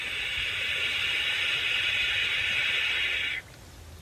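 Long drag on a handheld vape: a steady hiss of air drawn through the device, cutting off suddenly near the end.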